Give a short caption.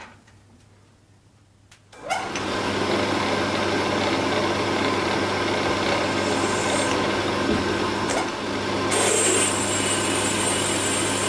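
Milling machine spindle running with a twist drill boring into a metal part: a steady motor hum with the noise of the cut.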